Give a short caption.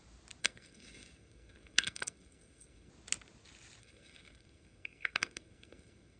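Sharp clicks and snaps of small plastic makeup cases being handled and pulled open, in short clusters, with faint rustling between.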